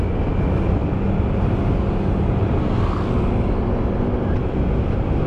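Steady riding noise from a small white-plate motorcycle on the move: wind rushing over the microphone over the low, even note of the running engine.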